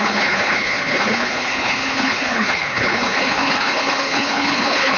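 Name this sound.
blender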